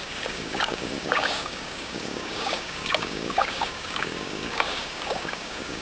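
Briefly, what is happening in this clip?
French bulldog wading in a shallow stream, splashing and sloshing with her paws and muzzle as she pokes at the water for small fish: irregular little splashes over the stream's steady trickle.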